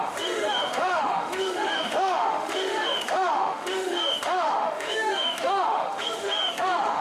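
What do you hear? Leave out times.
Mikoshi carriers shouting a rhythmic chant in unison as they shoulder the portable shrine, a dense mass of voices rising and falling on each beat.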